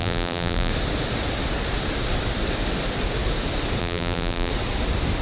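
Waterfall pouring over rock ledges into a pool below: a steady, even rush of falling water.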